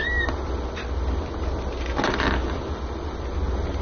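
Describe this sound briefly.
Young Maine Coon kittens mewing.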